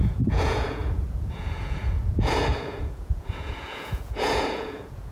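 A hiker breathing hard through several deep breaths, winded after a steep climb.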